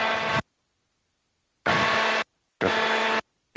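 Steady machinery hum with several fixed tones, heard in three short stretches that cut in and out abruptly, as a video call's noise gate opens and shuts. A man says "yeah" near the end.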